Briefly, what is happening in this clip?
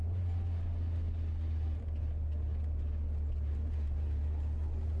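Porsche 968's 3.0-litre four-cylinder engine running hard under racing load, heard from inside the cockpit over wind and road noise.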